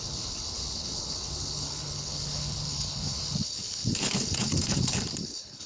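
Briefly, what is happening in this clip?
Steady high insect buzz from grass.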